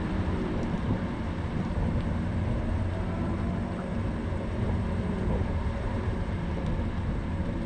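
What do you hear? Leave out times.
Continuous rumble and wind noise from an electric scooter ride.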